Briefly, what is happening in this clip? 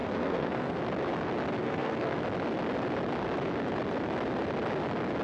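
Steady, loud in-flight noise of a Mooney M20C single-engine light aircraft at cruise speed, about 170 mph: engine and rushing air merged into one constant drone with no change in pitch.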